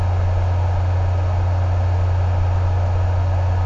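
Steady low hum with a faint even hiss, the room tone of the recording, without distinct scissor snips.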